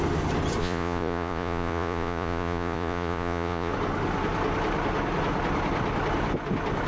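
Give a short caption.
A 1997 Ford LNT8000 vacuum truck running steadily while the levers of its hydraulic control valve are worked to raise the tank.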